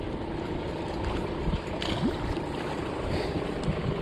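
Steady rush of wind and small waves lapping against a rocky lakeshore, with a couple of faint clicks.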